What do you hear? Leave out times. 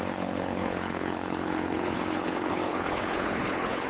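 Steady engine noise on an airport apron.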